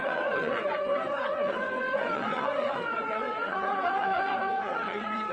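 Chatter: several people talking at once, their voices overlapping.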